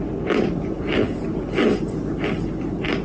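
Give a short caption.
Close-miked chewing of a hard, crunchy white chunk.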